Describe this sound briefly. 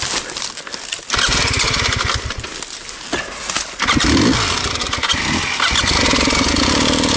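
Enduro dirt bike engine revving hard in repeated bursts as it is worked along a slippery trail.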